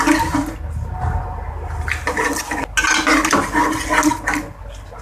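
A metal spoon stirring and scraping through beef in wet gravy in a stainless-steel karahi, the meat and liquid sloshing in the pan. The stirring comes in several bouts, the longest in the second half.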